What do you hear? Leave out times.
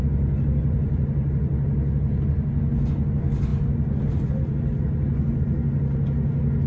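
Cummins ISL9 diesel engine of a 2011 Orion VII transit bus under way.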